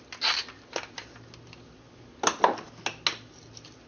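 Salt shaken from a shaker over a stainless steel mixing bowl in a few short shakes, then a louder clatter and a few light clicks as the containers are handled, about two and a half seconds in.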